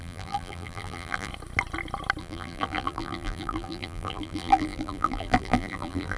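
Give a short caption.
Muffled underwater water sounds picked up by an action camera submerged in a pool, with many scattered clicks and knocks.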